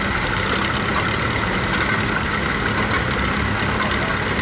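Vintage tractor engines running steadily at slow parade pace, with a small crawler tractor passing close by.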